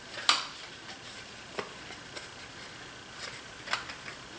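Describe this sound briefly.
About half a dozen light clicks and taps from a smartphone in a case being handled against a workbench.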